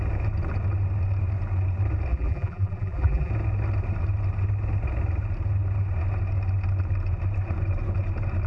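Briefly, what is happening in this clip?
Small race car engine of a Spec Modified (slingshot) running hard through racing laps, a loud, steady drone heard from inside the open cockpit.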